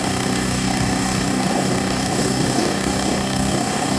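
Motorcycle engine running steadily as the bike rolls along at low speed.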